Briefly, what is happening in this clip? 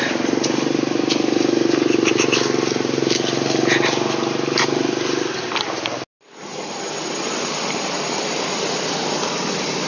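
Outdoor ambience: a steady, high-pitched insect drone over a hiss, with faint background voices.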